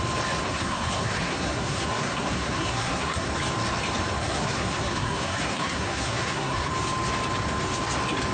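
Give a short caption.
MY1080-1100 automatic die-cutting machine with its stripping unit running.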